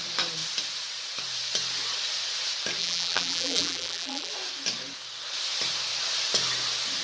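Chopped onions, green chillies and tomatoes sizzling in mustard oil in a kadhai over a low flame, while a metal spoon stirs them, clicking and scraping against the pan at irregular moments through the steady hiss.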